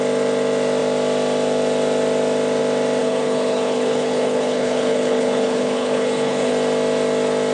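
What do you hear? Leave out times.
Rancilio Silvia espresso machine's vibratory pump running steadily, a loud even buzz, while pulling a double espresso shot. The shot is running very slowly, with the pump pushing water through coffee ground too fine.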